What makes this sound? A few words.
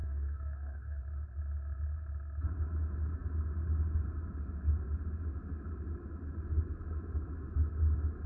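boat engine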